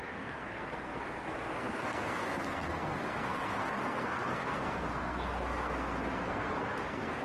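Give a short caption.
Street traffic: a motor vehicle passing by.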